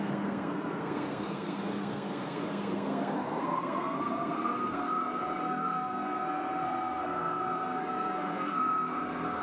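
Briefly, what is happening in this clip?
SNCF BB 7200 chopper-controlled electric locomotive pulling away with its coaches.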